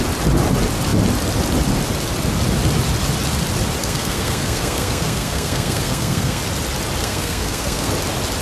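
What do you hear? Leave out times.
Thunderstorm: rain falling steadily.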